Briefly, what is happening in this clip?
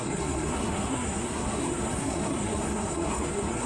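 WAP-7 electric locomotive standing with its blowers running: a steady, even rush of air with a faint hum in it, unchanging throughout.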